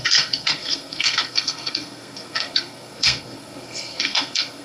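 Hard plastic parts of a Tobot transforming toy car clicking and snapping into place as it is folded into car form: a string of irregular sharp clicks, the loudest about three seconds in.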